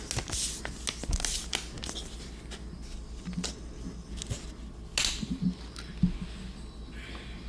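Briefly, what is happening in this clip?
Close-miked eating of mac and cheese: an irregular run of short wet mouth clicks and smacks as it is chewed.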